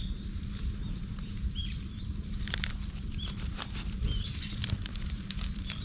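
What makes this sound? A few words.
dry leaves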